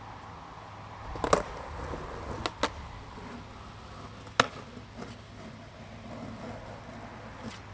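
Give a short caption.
Skateboard on concrete: wheels rolling.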